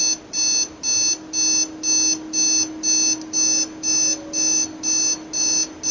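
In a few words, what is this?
alarm clock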